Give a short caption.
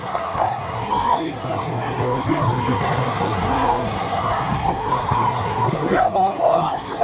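Basketball being dribbled and bouncing on a hardwood gym floor during a game, under a steady hubbub of overlapping voices from players and spectators.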